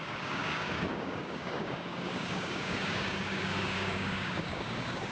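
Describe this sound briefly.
Fire engine's diesel engine running under way as the truck drives past and pulls away, with tyre and road noise. Wind buffets the microphone throughout.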